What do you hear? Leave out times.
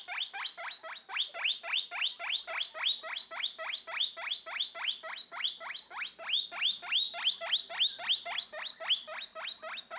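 Baby guinea pig wheeking.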